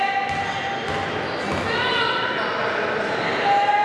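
Basketball gym noise during a free throw: voices calling out across the hall, with a basketball bouncing on the court.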